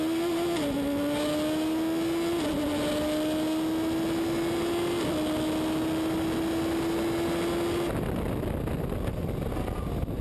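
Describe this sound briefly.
Reynard Inverter race car engine heard onboard at racing speed, pulling up through the gears: the pitch climbs and drops back at each of several upshifts.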